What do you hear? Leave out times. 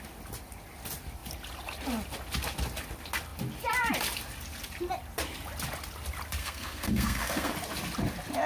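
Water balloons bursting and splashing on a wet slip and slide: a scatter of sharp wet slaps.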